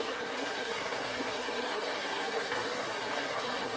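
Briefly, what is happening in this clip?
Metal lathe running steadily while turning a round steel bar, a steady machine hum with a strong whining tone over the noise of the cut.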